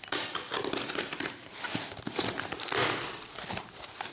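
A knife slitting the packing tape on a cardboard box, then the cardboard flaps being pulled open: a run of scratchy rasps and sharp crackling clicks.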